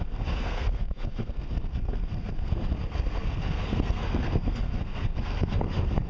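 Wind buffeting the camera microphone: a loud, steady low rumble broken by irregular crackles.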